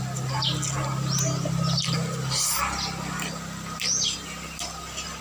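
Small birds chirping repeatedly, in short rising-and-falling notes, over a steady low hum that drops out a little past halfway. A few sharp clicks come near the end.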